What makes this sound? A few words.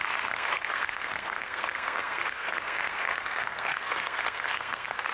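applause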